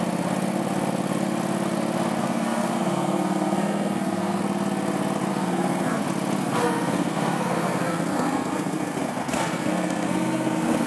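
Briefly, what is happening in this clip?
Small engine of a homemade articulated dump truck running steadily.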